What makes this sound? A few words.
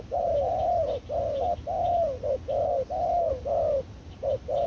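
dove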